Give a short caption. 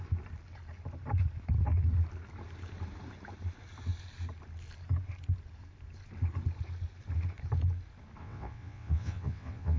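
Gusty wind rumbling on the microphone, with irregular splashes and slaps of choppy water against a kayak's hull.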